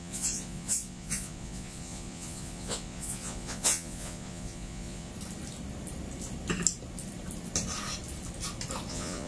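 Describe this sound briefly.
Forks and spoons clicking and scraping against plastic plates and a takeaway tray while eating spaghetti.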